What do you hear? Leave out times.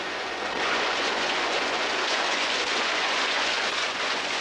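Rushing, splashing water churned by chinook salmon crowding and thrashing in a hatchery channel, a dense hiss with scattered splashes.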